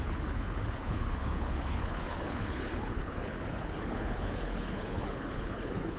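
City street traffic: a motor vehicle's low engine rumble with tyre noise, slowly easing off.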